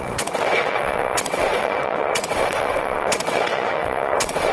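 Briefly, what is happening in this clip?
A shot timer gives one short beep.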